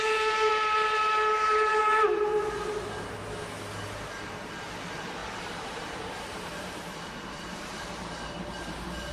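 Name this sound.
steam locomotive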